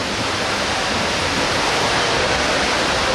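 Steady rushing noise of pool water splashing during water polo play, growing slightly louder.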